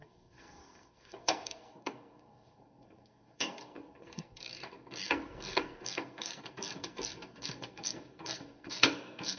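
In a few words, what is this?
ratchet wrench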